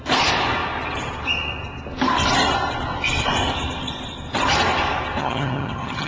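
Racquetball rally: sharp cracks of the ball off the racquets and the walls of a glass-walled court, each ringing on briefly. The loudest cracks come in the first five seconds, quieter ones after. Short high squeaks sound between the shots, from the players' shoes on the court floor.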